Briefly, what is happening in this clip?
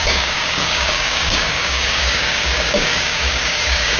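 Chicken drumlets frying and sizzling in curry in a steel pot, with a spoon knocking and scraping against the pot as the pieces are stirred.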